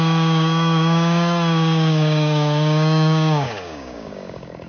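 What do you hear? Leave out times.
Husqvarna 372XP two-stroke chainsaw, its muffler outlet opened up, cutting through a thick log at full throttle with a steady high pitch.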